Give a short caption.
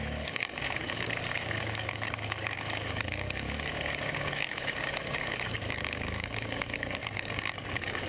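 Off-road vehicle engine running under way on a gravel trail, its pitch stepping up and down with the throttle, over a steady rush of wind and tyre noise.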